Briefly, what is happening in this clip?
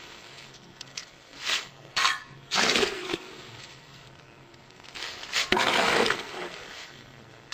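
A shovel scraping and chopping through wet gravelly concrete mix in a wheelbarrow, in repeated irregular strokes with short pauses between them.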